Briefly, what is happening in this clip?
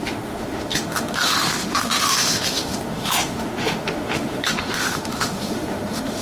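Close-miked biting and chewing of crispy fried chicken: the coating cracks in loud, sharp crunches that come in irregular clusters, with quieter chewing in between.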